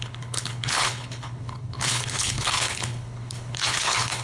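Small clear plastic bags of diamond painting drills crinkling in the hands, in a few short bursts.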